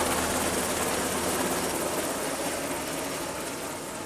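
Sikorsky MH-60R Seahawk helicopter flying away: its rotors and twin turboshaft engines give a steady whirring rush that slowly fades as it draws off.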